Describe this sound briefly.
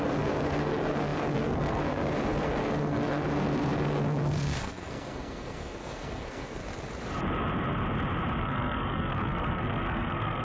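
Single-cylinder motorcycles at full speed, with heavy wind rush over the engine on the onboard camera. First a Bajaj Pulsar 220 running steadily near 136 km/h.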